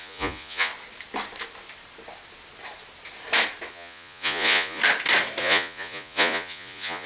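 Irregular knocks, clunks and clatters of someone moving about at a computer desk and handling things on it, with a louder cluster a little past halfway.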